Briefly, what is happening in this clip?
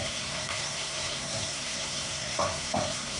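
Thinly sliced shallots deep-frying in oil in a nonstick wok, a steady sizzle with scattered pops.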